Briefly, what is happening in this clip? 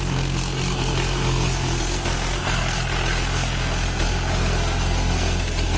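Mahindra 575 DI tractor's four-cylinder diesel engine running steadily at low speed, pulling a 14-disc harrow, heard close up.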